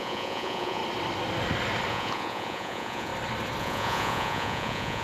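Steady engine and road noise of highway traffic, heard from inside a truck cab.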